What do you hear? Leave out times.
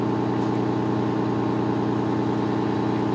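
Fire engine idling with a steady low hum.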